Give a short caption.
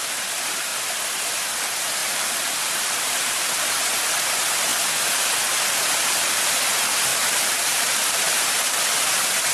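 Small mountain waterfall splashing over granite into a rock pool.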